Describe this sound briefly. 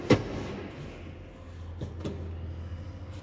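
A series of about seven sharp clunks and latch knocks as the Suzuki Every van's rear seat is raised back up and locked into place.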